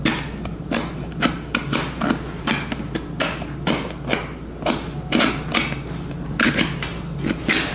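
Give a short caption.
Hard plastic clicks and knocks from a 3D-printed cylinder maze puzzle as its sleeve is twisted and slid along the raised maze paths of the inner cylinder.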